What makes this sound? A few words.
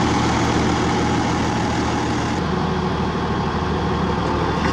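diesel engine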